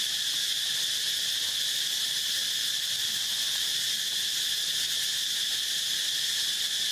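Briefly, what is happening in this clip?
Loud, continuous chorus of insects, a steady shrill buzz that holds without a break.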